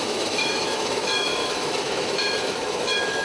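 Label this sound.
train whistle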